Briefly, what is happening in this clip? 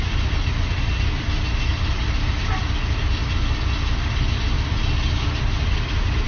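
Large diesel bus engines running at idle, a steady low rumble, with rain falling over it.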